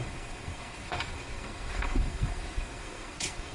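Two sharp clicks, about a second in and again near the end, over faint low handling rumble: tools and multimeter test leads being handled on a workbench.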